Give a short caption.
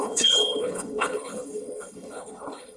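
A door being unlocked and opened.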